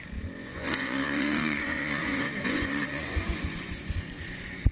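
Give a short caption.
Motocross dirt bike engine revving hard, its pitch climbing and dropping again and again as the rider accelerates, shifts and backs off around the track, with wind on the helmet-mounted microphone and sharp thuds scattered through.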